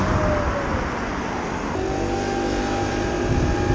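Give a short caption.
Kymco Agility City 50cc four-stroke scooter engine running under way, with wind rumbling on the microphone.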